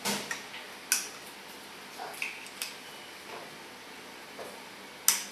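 Scattered light metallic clicks and taps as a steel pressure roller and its ball bearing are slid onto the axle of the roller holder and seated. The sharpest click comes about four and a half seconds in.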